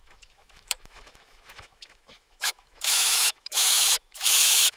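Milwaukee cordless electric ratchet spinning out the high-pressure fuel rail bolts: three short motor runs of about half a second each in the second half, after light clicks of the socket being fitted onto the bolt heads.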